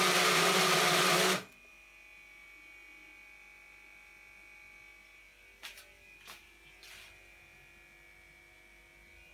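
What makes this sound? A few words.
blender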